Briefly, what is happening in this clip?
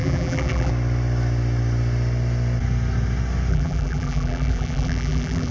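Engine of a Suzuki Samurai trial truck on UAZ portal axles, working under load as it crawls through deep mud.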